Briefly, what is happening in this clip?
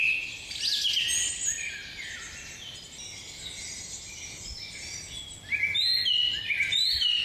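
Birds chirping and singing, faint: a stream of short high chirps and trills.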